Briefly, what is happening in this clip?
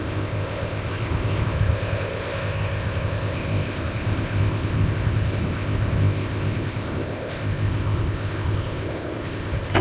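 Doosan DX225LCA crawler excavator's diesel engine running steadily with a low drone as the machine digs and swings soil.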